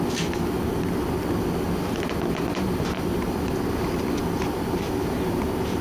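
A kitten's claws catching and scratching on worn fabric upholstery as it moves, with a few light clicks and a quick cluster of them around the middle, over a steady low hum.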